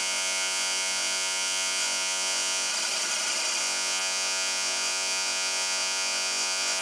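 Vertical milling machine running, its end mill cutting a metal instrument housing clamped in the vice. The sound is a steady hiss with several steady tones, holding level without change.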